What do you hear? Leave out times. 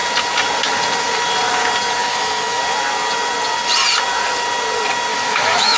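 Power drill driving a screw with a washer up into a black square steel tube.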